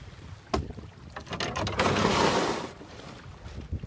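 Knocks against a sailing canoe's hull, then a loud rough scrape lasting about a second as the canoe runs onto the gravel shore.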